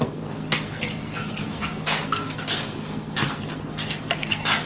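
Alfredo sauce in a skillet making faint, irregular soft ticks and small pops, over a low steady hum.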